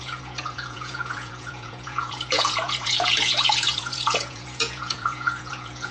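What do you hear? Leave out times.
Water splashing and sloshing in a small tank as the Daphnia eggs floating on the surface are stirred and wetted with a plastic tool.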